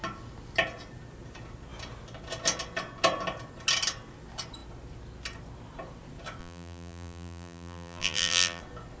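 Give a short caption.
Socket ratchet clicking in short runs, with scattered metal clinks and rattles of tools and nuts being handled on a steel brush-guard bracket.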